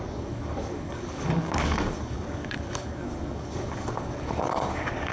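A picture book being handled and set down on a desk: a sharp knock about two seconds in, then a second, shorter cluster of knocks and rustling near the end, over low room noise.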